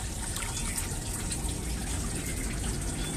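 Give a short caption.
Water running steadily into a fish tub, an even, continuous trickling flow.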